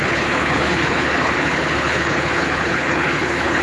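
Steady engine drone with a low hum, even and unbroken throughout.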